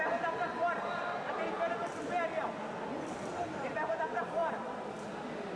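Raised men's voices shouting, the kind of loud coaching calls heard from the side of a jiu-jitsu mat during a match.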